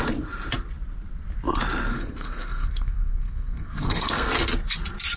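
Clicks and scraping of something being twisted by hand, with a louder stretch of scraping and rustling near the end.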